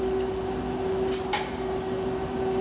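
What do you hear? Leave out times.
Welding-cell machinery humming steadily.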